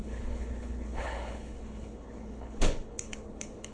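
Refrigerator door swung shut, closing with one sharp thump a little before three seconds in, followed by a few faint light clicks, over a low steady hum.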